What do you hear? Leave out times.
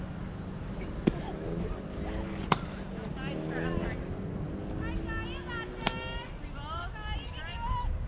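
Players and spectators calling out across a softball field, their voices carrying from a distance, with three sharp smacks of the softball.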